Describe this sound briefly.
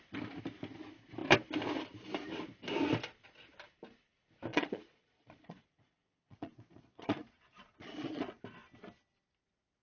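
Rusty sheet-metal toolbox being handled and knocked against a wooden block.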